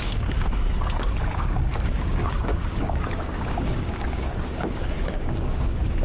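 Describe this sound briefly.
Small fishing boat under way, its engine running under steady wind noise on the microphone and splashing water, while a wet lobster-pot rope is hauled over the gunwale by hand with scattered knocks and clicks.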